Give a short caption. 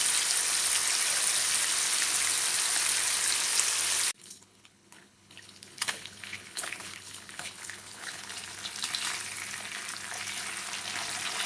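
Korameenu (snakehead murrel) fish steaks shallow-frying in hot oil in a nonstick pan: a steady sizzling hiss.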